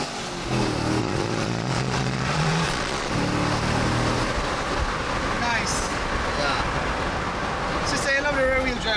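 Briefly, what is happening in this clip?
Chevrolet Corvette's 6.2-litre V8 heard from inside the cabin during a full-throttle pull.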